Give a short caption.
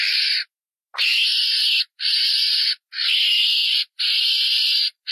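Calls of the small Asian mongoose (chồn đèn) played back as a hunting lure.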